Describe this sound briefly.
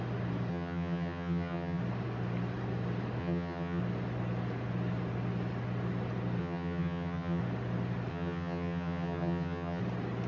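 Steady low hum of an ice cream roll machine's refrigerated cold plate running.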